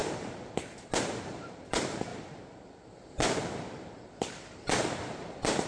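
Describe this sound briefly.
Aerial fireworks fired one after another.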